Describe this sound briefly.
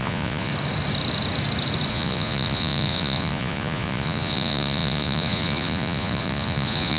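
Insects trilling at dusk.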